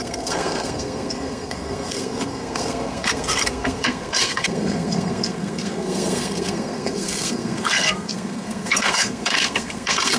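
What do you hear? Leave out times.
Ceramic tiles clinking and knocking against one another and the wooden tabletop as they are handled and stacked, in scattered sharp taps with quiet stretches between.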